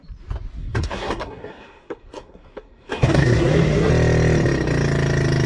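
Honda BF2.3D air-cooled four-stroke outboard being pull-started on choke: a few knocks and clatter, then about two and a half seconds in it catches and runs steadily at high revs. This is the first start after its carburettor was cleaned of gummed fuel, water and corrosion.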